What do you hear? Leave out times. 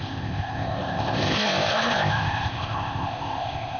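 A motorcycle passing close by.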